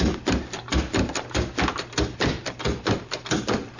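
Carpet knee kicker being bumped with the knee again and again, about four sharp knocks a second, hooking the carpet onto the tack strip along the wall.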